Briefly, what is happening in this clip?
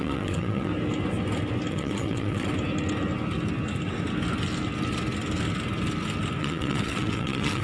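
Jet airliner's turbofan engines running steadily, heard from inside the passenger cabin as the plane rolls along the ground: a constant hum with a steady low tone under it.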